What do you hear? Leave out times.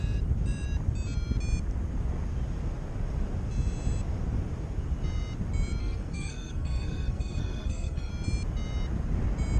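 Paragliding variometer beeping in short tones that vary in pitch, the audio climb signal that the glider is rising in lift, over steady wind rush on the microphone.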